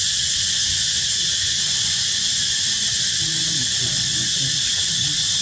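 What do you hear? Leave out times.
Steady outdoor chorus of insects trilling, several high-pitched bands holding unchanged throughout, with a couple of faint clicks.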